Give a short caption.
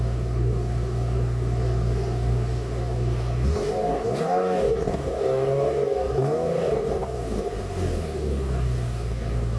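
Infiniti G37's 3.7-litre V6 exhaust idling steadily.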